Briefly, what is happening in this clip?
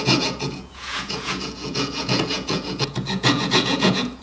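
Fret saw cutting out small letters in MDO plywood: fast back-and-forth strokes of the fine blade, with a few brief pauses.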